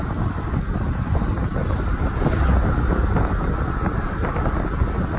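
Wind buffeting the microphone over the steady rumble of a moving vehicle, heard from the open bed of a pickup truck.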